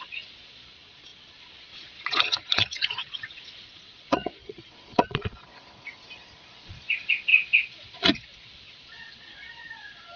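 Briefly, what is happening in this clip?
Biting into and crunching a fried snack close to the microphone, in scattered clusters of sharp crunches with pauses of chewing between.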